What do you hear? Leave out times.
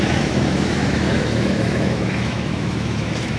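A steady, low engine-like hum from a running motor.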